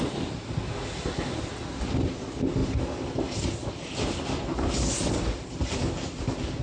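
Inflated vinyl of a large inflatable whale creaking and squeaking under a person's weight and hands, with irregular rubs and soft thumps as he shifts on it.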